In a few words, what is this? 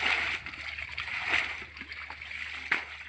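water splashing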